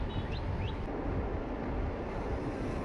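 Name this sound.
mountain bikes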